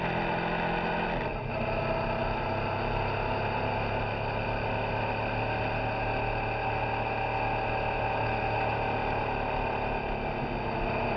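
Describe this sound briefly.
Suzuki V-Strom 650 XT's V-twin engine running under way, with wind rush on the microphone.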